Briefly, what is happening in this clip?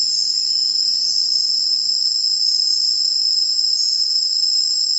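Forest insect chorus: a loud, steady high-pitched buzz.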